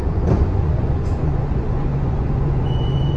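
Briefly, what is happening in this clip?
Lower-deck cabin sound of an Alexander Dennis Enviro500 double-decker bus driving in town traffic: a steady low engine and road drone with a few sharp knocks and rattles.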